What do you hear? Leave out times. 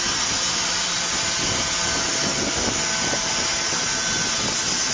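Triumph 900 Premium horizontal band sawmill running, its electric motor driving the band blade as it saws along a squared log with a steady hiss.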